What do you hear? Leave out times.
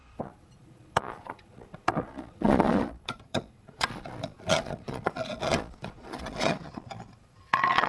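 A screwdriver prying the lid off a metal can of polyurethane: a run of sharp clicks and scraping strokes of metal on the can's rim.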